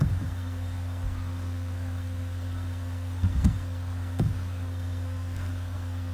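Steady electrical hum, with a handful of soft keystrokes on a computer keyboard as a word is typed.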